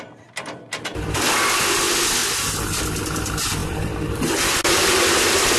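Farm tractor engine running a PTO-driven wood chipper, cutting in abruptly about half a second in after a few clicks and then running steadily and loudly.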